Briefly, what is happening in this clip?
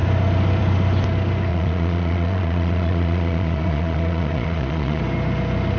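Narrowboat's inboard diesel engine running steadily at cruising speed.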